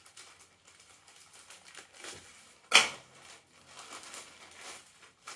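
Plastic courier mailer bag rustling and crinkling as it is handled and pulled open. One sharp, loud snap comes about two and a half seconds in.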